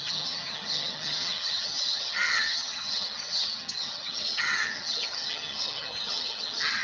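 A crow cawing three times, about two seconds apart, over a constant high-pitched chirping in the background.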